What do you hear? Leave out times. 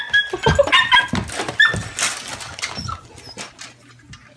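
Small dog giving repeated short, high-pitched yelps and whines.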